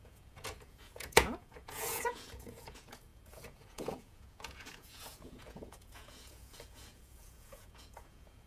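Stampin' Up! paper trimmer cutting a sheet of cardstock: a sharp click about a second in, then a short scraping cut. The card is then lifted, shuffled and slid back into place on the trimmer, with light rubbing.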